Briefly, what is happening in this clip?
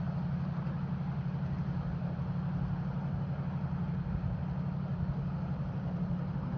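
Ride-on 1/8-scale miniature train running on 7.5-inch gauge track, heard from a passenger car.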